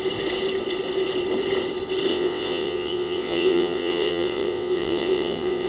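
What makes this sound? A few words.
camera motor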